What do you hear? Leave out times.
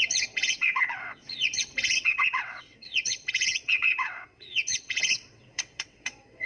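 White-rumped shama (murai batu) singing in a cage.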